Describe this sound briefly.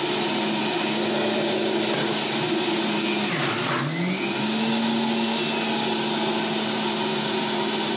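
Breville centrifugal juicer running steadily as produce is pushed down the feed chute.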